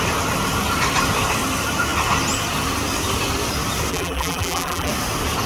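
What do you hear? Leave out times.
JR 205 series electric commuter train moving along the platform, its traction motors whining with a pitch that rises as it gathers speed.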